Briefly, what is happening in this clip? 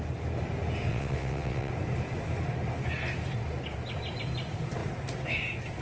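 A steady low mechanical rumble runs throughout.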